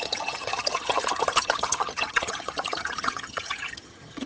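White wine pouring into a mug, splashing and gurgling, its pitch rising as the mug fills. The pour stops about four seconds in.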